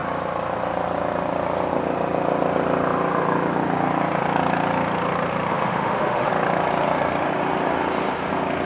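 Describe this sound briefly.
Eurocopter EC135 twin-turbine helicopter flying overhead.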